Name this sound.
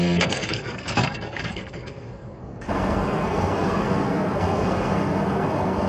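airplane engine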